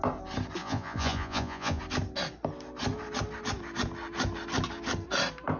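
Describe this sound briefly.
Chef's knife dicing carrot on a wooden cutting board. A few separate heavy chops come first.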